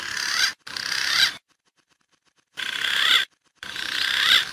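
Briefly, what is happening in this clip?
Looped lure recording of green pigeon (punai) calls, cut into short bursts with dead-silent gaps between them.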